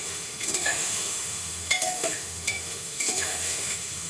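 Paneer cubes and peas sizzling in oil in a pressure cooker while a perforated metal ladle stirs them, clinking and scraping against the pot several times.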